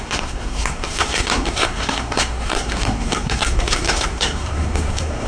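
A deck of tarot cards being handled and shuffled by hand: a quick, irregular run of sharp card clicks.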